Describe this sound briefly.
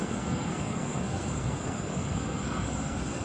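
A steady outdoor rush with a thin, steady high tone.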